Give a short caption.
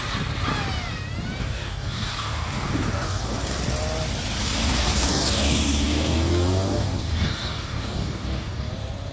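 Vauxhall Nova hatchback's engine revving up and dropping back again and again as the car accelerates, brakes and turns tightly around cones, with some tyre noise.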